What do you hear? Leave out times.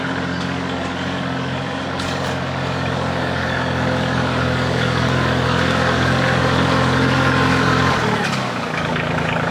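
Compact tractor's engine running as the tractor drives up with a log on its front loader.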